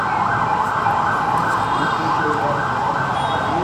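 Siren sounding in a fast up-and-down sweep, about two cycles a second, loud over the crowd.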